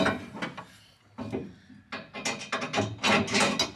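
Irregular knocks and clatters of hard parts being handled, about a dozen sharp strikes over four seconds, bunched most thickly in the second half.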